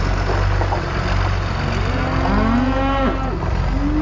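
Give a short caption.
Calves bawling, several long calls in turn and sometimes overlapping, over the steady low running of a tractor engine reversing a livestock trailer.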